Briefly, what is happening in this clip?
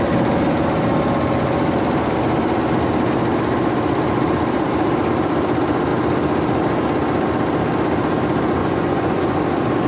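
Multi-head high-speed industrial embroidery machine running, many needle heads stitching at once in a loud, fast, steady mechanical rattle.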